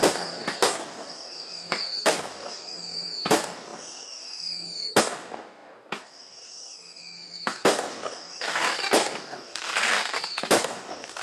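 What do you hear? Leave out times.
Aerial fireworks going off in a fast barrage.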